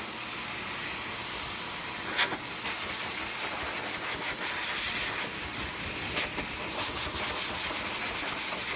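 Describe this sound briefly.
Blow dryer blowing air steadily on a wet dog's coat: an even hiss with a faint motor hum underneath, with a few brief knocks. It starts and stops abruptly.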